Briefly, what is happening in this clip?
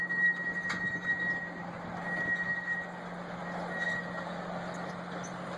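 Miniature ride-on train running along its track: a steady motor hum over rolling wheel noise, with a high-pitched squeal that comes and goes several times and a few sharp clacks from the wheels on the rails.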